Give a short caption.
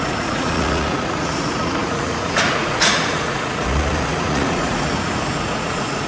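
A vehicle engine running steadily.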